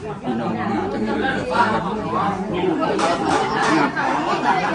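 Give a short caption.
Several people talking over one another: the indistinct chatter of a gathered group, no single voice clear.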